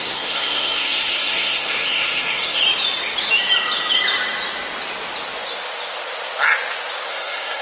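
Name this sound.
duck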